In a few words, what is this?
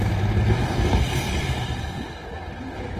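truck engine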